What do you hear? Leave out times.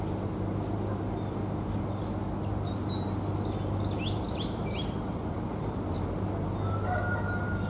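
Small birds chirping and calling with short high notes.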